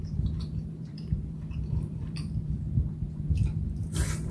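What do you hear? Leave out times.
Close-up chewing of soft seafood-boil food, with wet mouth smacks and clicks now and then.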